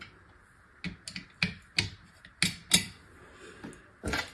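Small metal screws and a precision screwdriver being handled on a tabletop: several light, scattered clicks and taps.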